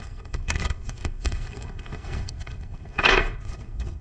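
Tarot cards being handled and shuffled: scattered light clicks and rustles, with a louder burst of card noise about three seconds in and a sharp tap near the end.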